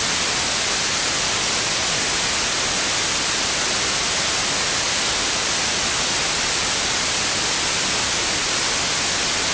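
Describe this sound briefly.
Steady, loud white-noise static hiss, even and unbroken, filling the sound track while the courtroom audio is muted.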